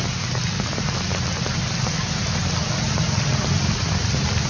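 Steady rain falling on leaves, with many small drop ticks scattered through it over a low rumble underneath.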